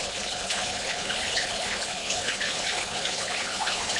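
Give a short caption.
Kitchen tap running into a metal bowl of mushrooms, the stream splashing steadily while hands rub and rinse the mushrooms under it, with many small splashes and clicks.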